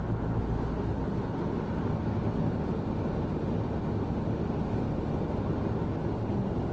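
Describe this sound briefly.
Steady in-cabin drone of a 2017 Honda N-BOX Custom kei car cruising at expressway speed: its 660 cc turbocharged three-cylinder engine and its tyres on a damp road, a low, even rumble with no changes.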